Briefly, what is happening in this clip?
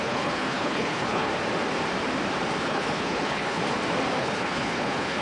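Steady, even rushing noise of ventilation and machinery in an underground particle-detector cavern, with faint hum tones beneath it.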